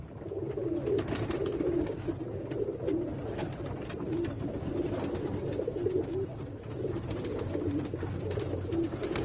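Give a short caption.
Several Pakistani high flyer pigeons cooing continuously, their calls overlapping in a low warbling chorus, in a small wooden loft.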